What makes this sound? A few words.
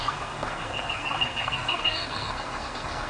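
songbird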